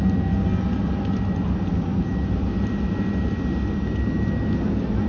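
Steady low drone of a passing motor yacht's MTU diesel engines, with a faint steady high whine over it.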